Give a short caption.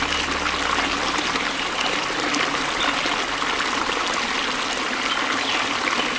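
Waterfall and shallow river rapids rushing steadily over rocks.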